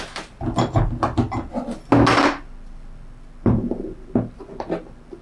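Fabric scissors handled on a wooden tabletop and snipping through cloth: a string of clicks and knocks with one louder thump about two seconds in, then a few separate snips.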